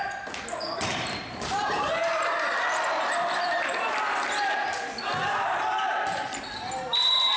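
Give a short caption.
Indoor volleyball rally: voices of players and spectators calling out through most of the stretch, over repeated short knocks of the ball being bounced and hit, echoing in a large gym.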